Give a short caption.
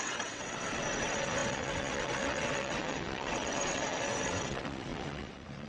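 Steady wind and sea noise aboard a sailing catamaran in strong wind.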